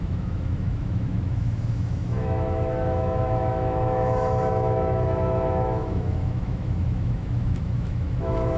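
Horn of an approaching KCS ES44AC diesel locomotive leading a freight train, heard from a distance over a steady low rumble. One long multi-note blast begins about two seconds in, and a second starts near the end: the locomotive sounding for a road crossing.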